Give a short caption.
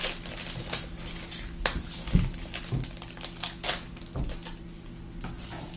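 Chocolate bar wrapper crinkling and crackling as it is handled and torn open.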